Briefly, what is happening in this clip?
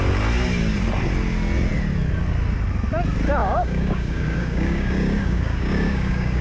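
Honda CRF trail bike's single-cylinder four-stroke engine ridden hard, its pitch rising and falling again and again as it revs up and shifts, with steady wind noise on the microphone.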